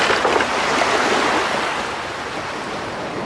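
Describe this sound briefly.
Sea water washing and splashing.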